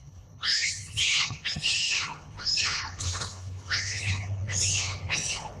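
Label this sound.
monkey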